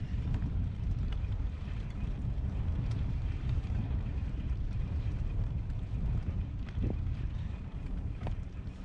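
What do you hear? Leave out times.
Wind buffeting the microphone while riding a bicycle, a heavy low rumble that rises and falls, with scattered small clicks and rattles.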